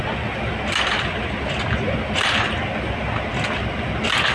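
Passenger train's steel wheels rumbling steadily over the track, with three sharp clacks about a second and a half apart as the wheels cross rail joints and points, heard from inside the moving coach.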